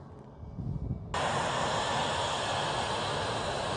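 Jet engines of an F-22A Raptor taxiing: a low rumble at first, then a sudden jump, a little over a second in, to a loud, steady jet roar and hiss.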